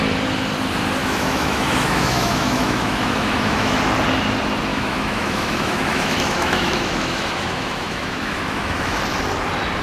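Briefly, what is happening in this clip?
Road and engine noise of a moving car, heard from inside the cabin.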